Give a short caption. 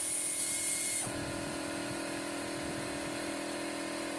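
A steady machine whir with a strong high hiss, like a running power tool, going without a break.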